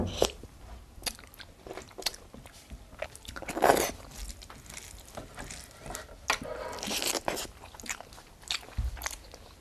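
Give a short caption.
Close-miked eating by hand: chewing, with many short mouth clicks and smacks and a few longer squelching sounds, as fingers mix rice and curry on a steel plate and lift it to the mouth.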